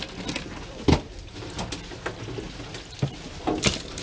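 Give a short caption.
Several sharp knocks and clicks on a fishing boat's deck, over a steady low rumble and water noise.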